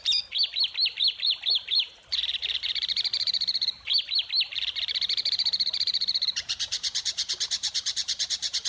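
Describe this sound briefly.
Songbird calls: fast, harsh rattling phrases of many rapid notes, the rough 'tembakan kasar' shot calls used to train songbirds.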